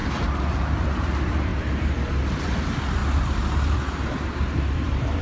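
Steady low rumble of outdoor background noise, like distant traffic or wind on the microphone, with a faint brief steady tone near the end.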